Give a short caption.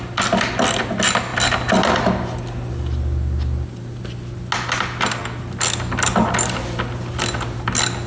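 Socket ratchet wrench clicking as bolts are backed out of threaded inserts, in several bursts of rapid ratcheting with short pauses between.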